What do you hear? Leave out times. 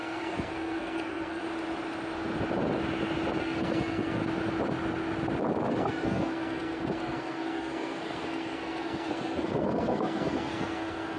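Steady, even hum of an Embraer E195 airliner on the apron during pushback, one constant tone throughout. Several gusts of wind buffet the microphone.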